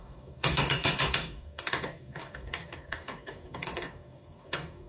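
A metal spoon clinking against the inside of a glass while stirring iced coffee: a quick run of clinks about a second in, then slower, scattered taps.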